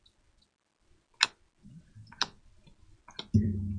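Chromium trading cards clicking against each other as they are flipped through by hand: three sharp clicks about a second apart. A low steady hum comes on near the end.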